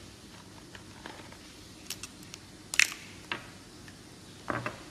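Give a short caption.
Handling noise: scattered light clicks and taps from hands working close to the phone.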